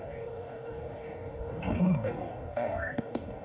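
A few sharp clicks in the second half, from a computer mouse, over a steady hum. A brief mumble comes about halfway in.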